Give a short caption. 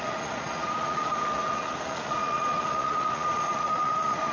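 Heavy rotator tow truck working a slow recovery lift, its diesel engine running steadily under load with a continuous high whine from the machinery.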